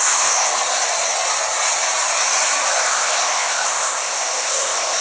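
Clockwork tin toy train running round a tin track: a steady whirring rattle from its wind-up motor and wheels on the tinplate.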